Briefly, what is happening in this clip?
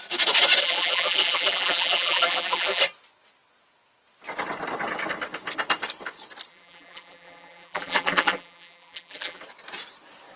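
Metal lathe work, sped up.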